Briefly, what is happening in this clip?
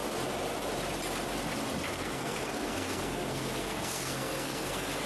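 Crawler rotary drilling rig's engine running steadily.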